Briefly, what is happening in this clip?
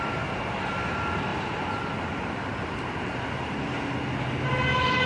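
New York City subway train on an elevated line, its running noise steady.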